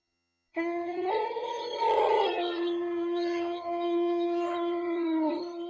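Dogs howling in long, held notes, several overlapping with rising and falling glides, starting abruptly after a brief silence.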